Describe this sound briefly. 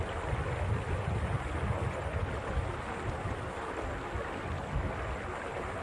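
Steady rush of water flowing along a stone-lined irrigation channel.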